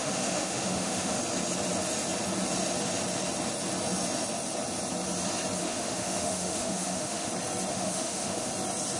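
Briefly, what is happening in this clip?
High-speed laser cutter running as it cuts a pattern in a paper sheet: a steady rushing noise with a low hum underneath, unchanging throughout.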